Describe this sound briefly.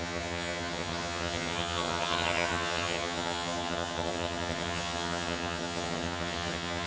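Jet engines of a StarFlyer Airbus A320 at takeoff power as it rolls down the runway and climbs away.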